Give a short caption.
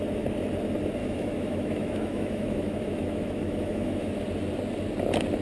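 Steady low wind rumble on an action camera's microphone, driven by the skier's speed down the slope.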